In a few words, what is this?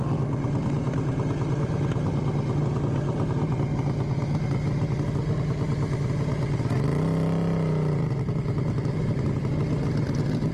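lawnmower engine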